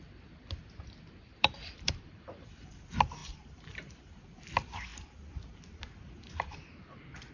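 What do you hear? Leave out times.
Kitchen knife slicing through raw meat and knocking down onto a wooden cutting board.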